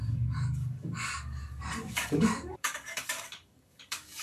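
Kitchen knife slicing through a block of paneer and knocking and scraping on a steel plate: a series of sharp clinks and scrapes. A low rumble runs underneath and cuts off about three seconds in.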